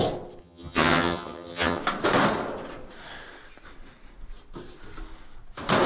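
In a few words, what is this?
scrap metal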